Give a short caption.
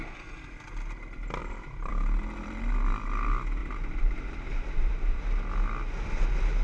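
Dirt bike engine running under a riding load, with wind buffeting the helmet-mounted microphone.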